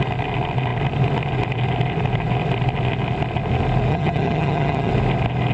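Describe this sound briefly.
Piper PA-18 Super Cub floatplane in steady cruise: its piston engine and propeller run at a constant, even drone, mixed with wind rushing over a camera mounted outside on the float.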